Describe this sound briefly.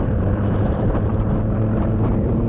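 Motorcycle engine running under throttle while riding.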